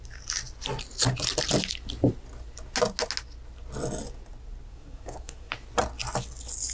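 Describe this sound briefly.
Paper tape being peeled off a frame of crossed craft wires, with short rips of the tape and irregular metallic clicks and taps as the wires are handled.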